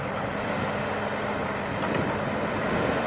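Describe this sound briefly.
ACE backhoe loader's diesel engine running steadily under hydraulic load as the backhoe arm digs and dumps soil, the engine working harder in several swells.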